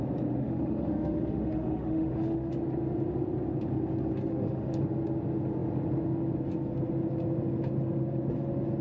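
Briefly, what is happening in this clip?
Inside a KiHa 281 series diesel express train on the move: a steady engine drone with several tones that rise slowly in pitch as the train gathers speed.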